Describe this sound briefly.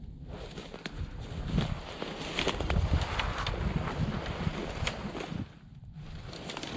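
Footsteps crunching through snow and dry brush, with twigs snapping and grass rustling as the brush is kicked through, and wind buffeting the microphone.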